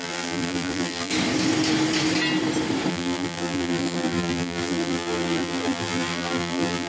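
Steady mechanical drone with a low hum, overlaid with scattered light clicks and clatter in the first couple of seconds: running machinery in the workshop.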